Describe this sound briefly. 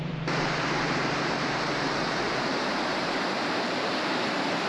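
Waterfall rushing.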